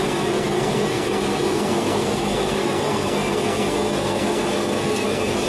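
Steady low mechanical hum with a few held tones, unchanging throughout.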